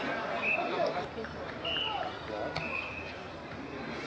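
Distant shouts and chatter of players and onlookers across an open football pitch, with a few short high-pitched calls.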